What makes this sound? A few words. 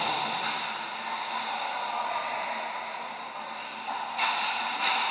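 ice skates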